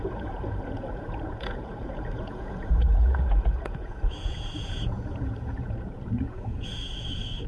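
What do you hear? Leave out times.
Underwater ambience heard through a camera housing.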